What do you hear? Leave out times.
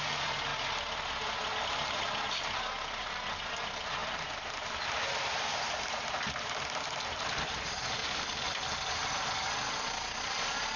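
1930 Ford Model A pickup's four-cylinder flathead engine running while driving, heard from inside the cab.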